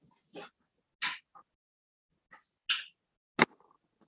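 Handling noise from a video camera being moved and repositioned: a series of short rustles and bumps, with a sharp knock shortly before the end.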